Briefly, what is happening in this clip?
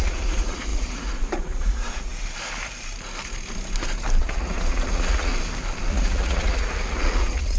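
Wind rushing over the microphone of a camera on a mountain bike descending a dirt trail, mixed with tyre noise from the dirt and occasional knocks and rattles from the bike.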